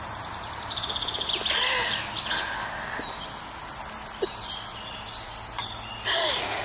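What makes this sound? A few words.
laughter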